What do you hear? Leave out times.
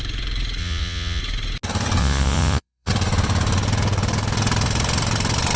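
ATV engines running and being ridden through snow, cutting between several quads.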